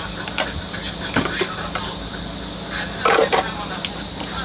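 Plastic lids and wrapping of ice cream cups being handled and peeled off: a few short crinkles and clicks, with a louder burst of crackling about three seconds in. A steady high insect hum runs underneath.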